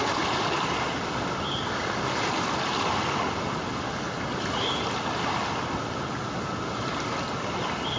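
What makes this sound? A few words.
water waves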